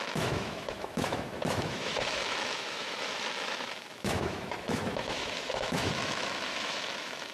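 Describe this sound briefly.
Aerial fireworks display.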